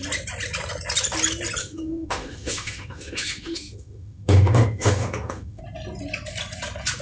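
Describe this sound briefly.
Glass jars and plastic food containers being washed in a stainless steel sink: scattered knocks and clinks of glass and plastic, with splashing water.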